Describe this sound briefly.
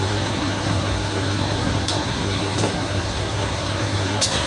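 Metal ladle stirring and scraping in a steel wok of braised chicken wings and potatoes.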